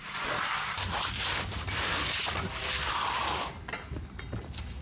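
A long-handled metal float scraping over wet concrete in rough swishing strokes, which grow quieter from about three and a half seconds in.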